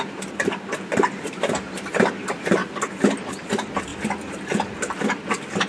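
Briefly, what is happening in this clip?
Asiatic lioness lapping water from a stone water tank.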